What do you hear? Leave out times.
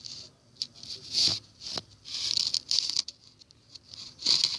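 Scratchy rustling bursts with a few sharp taps, from the tablet being handled close to its microphone.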